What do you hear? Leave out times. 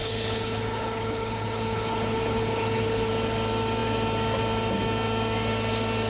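Concrete block off-packing (cubing) machine working.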